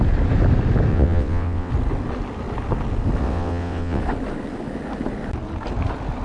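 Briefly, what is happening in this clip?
Wind rushing over the microphone of a riding Specialized Turbo Levo electric mountain bike, with a steady low rumble from the tyres on the trail and a few sharp knocks from the bike going over bumps.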